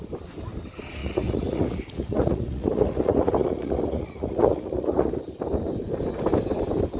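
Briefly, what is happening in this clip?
Gusty wind buffeting a phone's microphone outdoors, with indistinct voices of people nearby.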